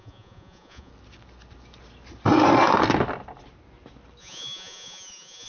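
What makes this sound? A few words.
rotary tool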